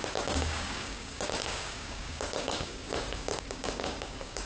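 Fingers and nails handling a plastic neon wall lamp: a series of irregular soft taps and clicks on its tubing and frame.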